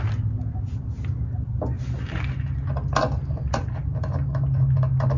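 Irregular light clicks and taps of a Subaru Sambar's fuel filler lid being handled and adjusted by hand, over a steady low hum.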